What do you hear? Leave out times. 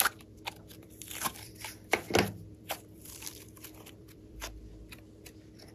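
Slime squeezed, pulled out of tubs and stretched by hand: scattered crunchy, sticky popping clicks come in clusters with quiet gaps between. A faint steady hum lies underneath.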